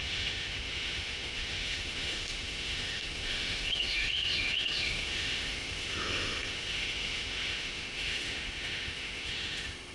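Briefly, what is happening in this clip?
Mountain bike rolling along a dirt singletrack trail: tyre and chassis rattle over a steady high hiss, with a few short runs of rapid high clicks and an occasional thump.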